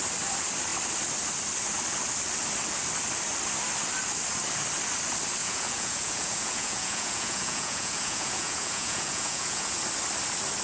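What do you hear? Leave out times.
Steady high-pitched hiss that holds at one even level throughout, with no distinct events.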